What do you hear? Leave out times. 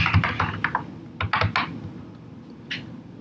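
Typing on a computer keyboard: bursts of quick key clicks separated by short pauses.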